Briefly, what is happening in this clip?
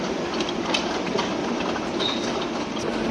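JBS40 concrete mixer pump running, a steady mechanical hum with several held tones and a continuous rattle of small knocks as the machine mixes and pumps concrete.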